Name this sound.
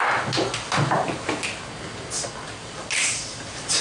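applause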